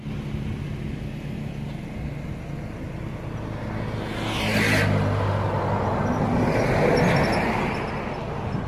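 Highway traffic passing: two vehicles swell past, about four and seven seconds in, the first with a short falling whoosh, over a steady road rumble.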